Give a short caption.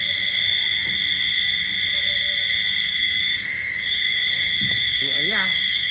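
Steady, high-pitched drone of cicadas, several layered tones at once, each cutting out briefly now and then before starting again.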